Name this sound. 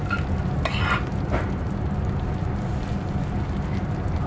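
sizzling sauce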